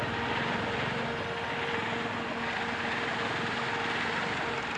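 Single-engine biplane's piston engine and propeller running steadily as it passes low: a loud, even drone with a steady hum, easing slightly near the end.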